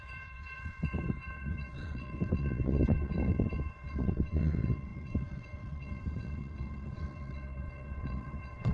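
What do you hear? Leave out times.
Gusts of wind buffeting the microphone in irregular low surges, over a steady ringing tone made of several pitches that holds throughout, with a few isolated clicks.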